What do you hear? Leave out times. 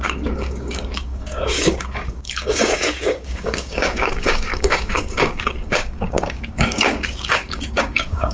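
Close-miked eating.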